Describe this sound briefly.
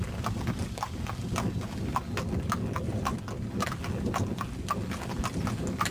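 Hooves of a Quarter Horse clip-clopping on a paved road at a walk: a steady run of sharp hoof strikes.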